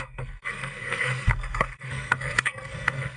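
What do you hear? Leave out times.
Ice hockey play on an indoor rink: skate blades scraping and carving the ice and sticks working the puck, over a steady low hum. The sound drops out briefly a few times.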